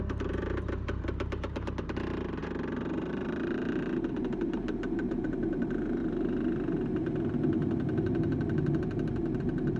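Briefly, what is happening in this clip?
A motorcycle engine running under load as it pulls a wooden boat across sand.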